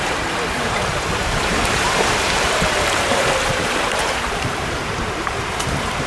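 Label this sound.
ocean waves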